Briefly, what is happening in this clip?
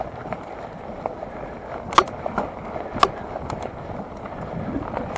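Mountain bike rolling fast down a dirt and gravel trail: tyres crunching.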